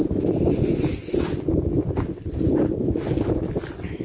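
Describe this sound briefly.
Wind buffeting a phone's microphone in uneven gusts, a low rumbling noise that rises and falls.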